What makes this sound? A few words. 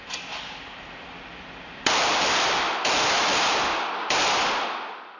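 pistol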